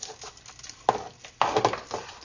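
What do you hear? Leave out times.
Plastic air box lid and intake duct of a Lexus IS F being handled and lowered back over a new air filter: light rustling.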